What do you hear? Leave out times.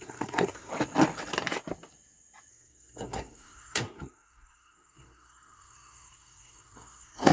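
Scattered knocks, clinks and handling noises of kitchenware: an aluminium wok and utensils being handled and set on a gas stove, with a faint steady background hiss between the knocks.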